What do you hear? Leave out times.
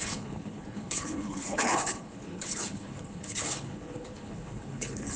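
Metal spatula scraping and knocking against a metal wok, stirring grated coconut into a thick sweet syrup, in irregular strokes with a few louder clanks that ring briefly.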